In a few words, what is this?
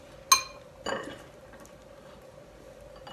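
eating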